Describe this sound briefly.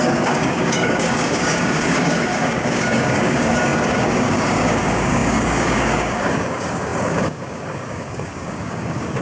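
Green 900-series St. Charles streetcar passing on its street track, its electric traction motors whining up and down in pitch over the rumble of its wheels on the rails, with street traffic.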